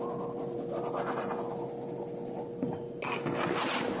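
Pen scratching on paper as a drawing is sketched. Near the end comes a sharp click, then a second or so of louder rustling.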